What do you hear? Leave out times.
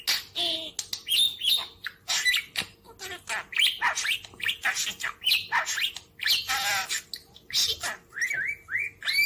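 Talking budgerigar chattering and warbling without a break: rapid chirps, clicks and scratchy squawks, with mimicked Japanese words such as "wan" and "mukashi" mixed in.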